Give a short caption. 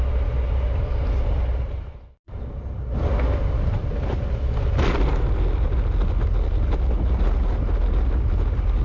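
Wind rumbling over a bike-mounted GoPro's microphone, with tyre and road noise, as the bicycle rides along a paved trail.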